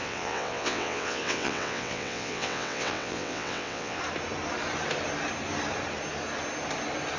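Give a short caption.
Vacuum cleaner running steadily.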